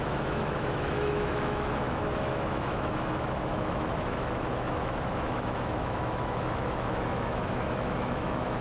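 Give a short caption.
A tandem paramotor's engine and propeller run steadily in flight, a loud, even sound close behind the seat.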